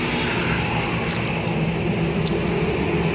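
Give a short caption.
Small scattered clicks and rustles of a nylon cast net and its weighted edge being handled as fish are picked out of the mesh.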